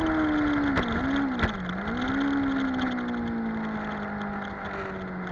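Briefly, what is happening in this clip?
Motorcycle engine heard onboard at hard track pace: its note climbs steadily through each gear and drops sharply at each gear change.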